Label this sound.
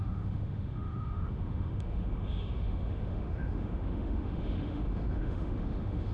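jet engine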